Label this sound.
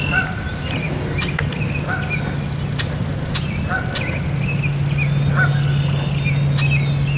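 bird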